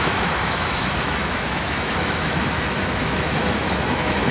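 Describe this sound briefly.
Steady rumble of a manifest freight train's cars rolling along the track, with road cars swelling past a few times.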